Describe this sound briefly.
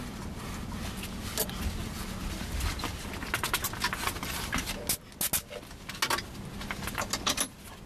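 Handling noises.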